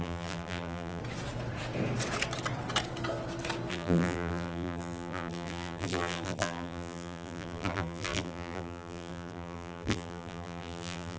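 Irregular clicks, knocks and rustles of a new seat bellows being hooked by hand onto the frame of a Grammer MSG65 suspension seat, over a steady low hum.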